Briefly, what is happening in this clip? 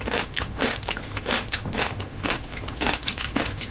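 Close-miked eating: many short crunches and chewing of crispy fried tilapia eaten by hand.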